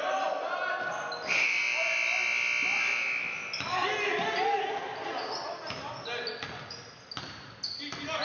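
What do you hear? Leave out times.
Live basketball play in an echoing gym: a ball dribbling and bouncing on the hardwood floor in quick knocks, under steady voices and shouts from players and the crowd.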